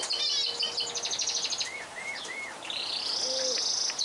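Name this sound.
finch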